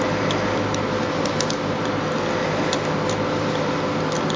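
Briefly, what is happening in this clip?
Scattered small clicks and light rattles from a Levolor cordless shade's plastic spring cartridge being turned by hand, its coiled metal spring being wound off one roll onto the other, over a steady background hum.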